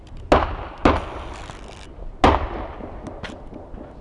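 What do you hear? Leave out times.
Fireworks exploding overhead.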